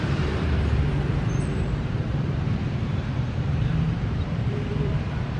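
City street traffic: a steady din of passing cars and other vehicles, with a low engine hum underneath.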